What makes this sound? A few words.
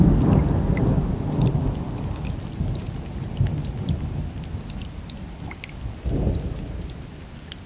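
thunderstorm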